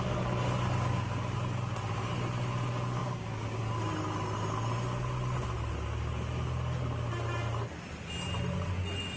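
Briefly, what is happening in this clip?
JCB backhoe loader's diesel engine running steadily with a low drone.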